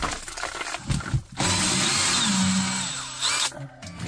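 Cordless drill running for about two seconds on a screw in the old filter's mounting bracket, its motor speed stepping down near the end; a few short knocks come before it.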